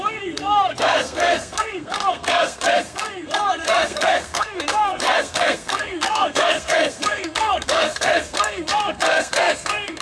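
Crowd of protesters chanting a slogan together, the same short shouted phrase repeating in a steady, even rhythm.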